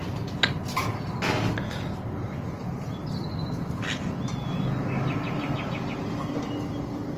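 Pet parrot in a wire cage giving a few short, high chirps, with a few sharp light clicks early on, over a steady low background noise.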